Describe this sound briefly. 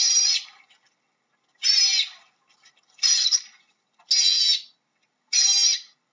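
Otter calling.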